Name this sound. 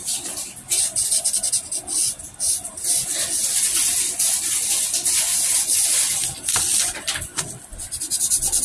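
rubbing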